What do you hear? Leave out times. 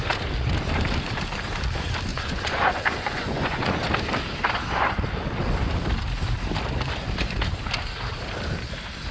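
Wind buffeting a helmet-mounted camera's microphone during a fast mountain bike descent on a dirt singletrack, a constant low rumble.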